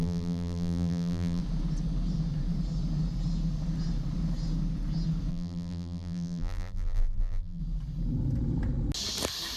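Wind buffeting the microphone of a camera carried along on a moving road bicycle, a loud steady low rumble. It cuts off suddenly about eight and a half seconds in to a quieter hiss.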